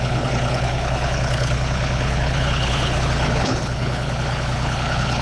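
John Deere 5050D tractor's three-cylinder diesel engine running steadily with the throttle raised a little. A single sharp click about three and a half seconds in.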